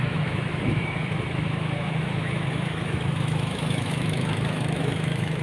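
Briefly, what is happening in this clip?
Motorcycle engine running steadily on the move, with wind and road noise and other traffic passing.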